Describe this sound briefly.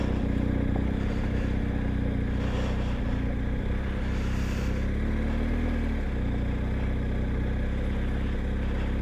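BMW GS Adventure motorcycle engine running at low, steady revs while riding slowly.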